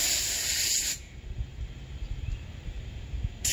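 Aerosol spray can hissing in two bursts, each about a second and a half long: one right at the start and one near the end.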